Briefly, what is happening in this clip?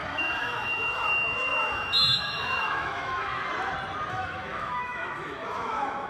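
Chatter and calls of many people echoing in a large gymnasium.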